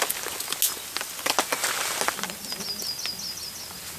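A small, freshly lit campfire crackling, with a scatter of sharp snaps in the first two seconds, the loudest about a second in. Then a songbird gives a rapid high trill of quickly repeated chirps, about a second and a half long.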